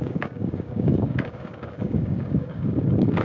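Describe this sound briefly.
Wind buffeting the phone's microphone in uneven gusts, a low rumble that rises and falls, with a few sharp clicks and a faint steady whine underneath.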